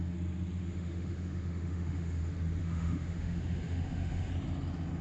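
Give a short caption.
John Deere 1025R compact tractor's three-cylinder diesel engine running steadily at working speed, driving a Nova Tractor BCRL135 offset flail mower through tall grass.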